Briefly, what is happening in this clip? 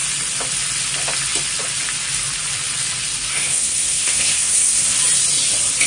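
Diced taro frying in hot oil in a wok.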